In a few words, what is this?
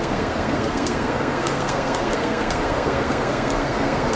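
computer keyboard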